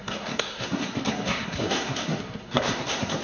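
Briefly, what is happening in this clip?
Dozuki hand saw cutting a thin pine kumiko strip: a few light knocks.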